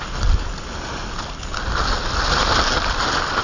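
Rustling and crackling of a mesh net and the grass and ferns under it as hands sort small live-bait fish out of it, with a few sharp clicks about halfway through.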